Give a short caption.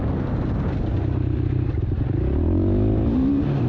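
Husqvarna motocross bike's engine heard from on board, revving up and dropping back again and again as the throttle is opened and shut.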